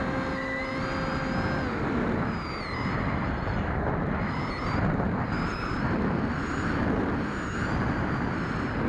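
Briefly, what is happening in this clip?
Brushless electric inrunner motor of an RC flying wing whining in flight, heard from an onboard camera under steady wind rush.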